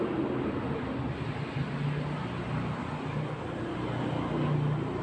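Steady low mechanical rumble, with a low droning tone that swells twice, about one and a half seconds in and again near the end.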